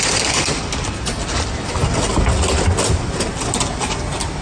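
City street ambience heard while walking along a pavement: a steady background of distant traffic and scattered light clicks. Two dull low thumps come about halfway through, the loudest sounds.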